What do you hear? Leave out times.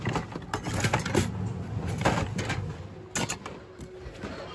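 Mixed secondhand goods clattering and rustling as a hand rummages through a plastic bin.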